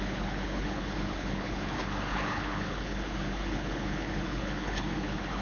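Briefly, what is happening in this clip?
Steady mechanical background hum with a few fixed low tones, like a running fan, air conditioner or idling engine.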